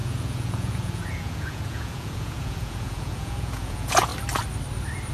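Two sharp clicks from hands handling the fishing poles and tackle, close together about three and a half seconds in. Under them are a steady low outdoor rumble and a few faint bird chirps.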